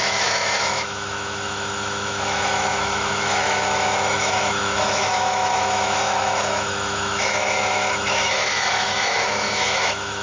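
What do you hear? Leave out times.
Small electric rotary tool running steadily and sanding a wooden model part, with louder grinding passes each time it bites into the wood.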